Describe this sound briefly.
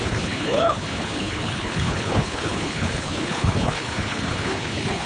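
Typhoon wind and driving rain making a loud, steady rushing noise, with occasional low thumps of gusts hitting the microphone.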